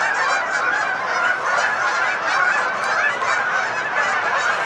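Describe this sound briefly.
A large flock of Canada geese honking, many calls overlapping in a continuous chorus as the birds fly overhead.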